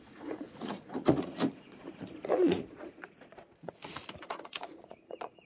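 A run of knocks, clunks and rustling from things being handled and moved about at close range, with a brief high tone about five and a half seconds in.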